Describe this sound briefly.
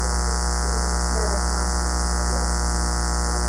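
Steady electrical mains hum in the sound system.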